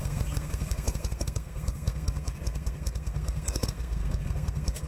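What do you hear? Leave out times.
Harley-Davidson Shovelhead FLH's V-twin running steadily under way.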